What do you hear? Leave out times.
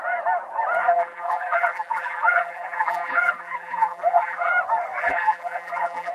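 Snow geese calling en masse: a dense, unbroken chorus of many overlapping honks.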